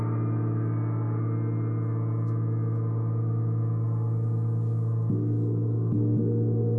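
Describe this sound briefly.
Tuned moon gong played with felt-headed mallets: a steady, sustained wash of tone with a strong deep fundamental and many overtones.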